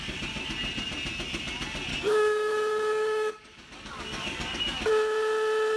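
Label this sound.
steam whistle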